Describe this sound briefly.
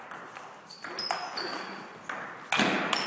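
Table tennis ball clicking off paddles and the table in a fast rally, a few bounces ringing with a short high ping.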